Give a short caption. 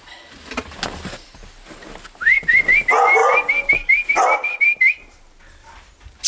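Hungry Siberian husky puppies whining and yipping.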